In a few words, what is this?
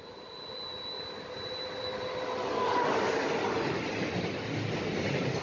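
freight train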